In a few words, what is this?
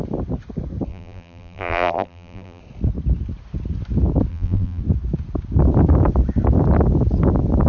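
wind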